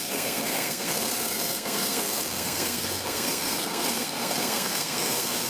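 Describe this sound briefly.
Pressurised steam jetting from a hose onto a small homemade bladed steam turbine wheel, a loud steady hiss throughout.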